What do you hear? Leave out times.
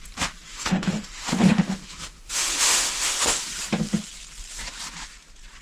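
A large plastic bag rustling and crinkling in three long bursts while hands work in a metal basin, with scattered soft knocks against the basin.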